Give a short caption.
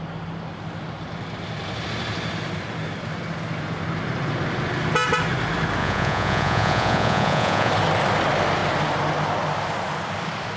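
Heavy diesel articulated trucks driving past one after another, engine and tyre noise swelling and fading with each pass.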